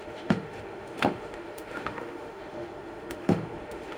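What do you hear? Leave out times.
Spoon stirring mayonnaise-dressed macaroni salad in a plastic container, with four sharp knocks of the spoon against the container.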